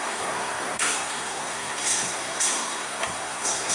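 Click-type torque wrench clicking as wheel nuts are tightened to 125 Nm: each sharp click signals that the set torque is reached. Three clear clicks, about a second in, a second and a half later and near the end.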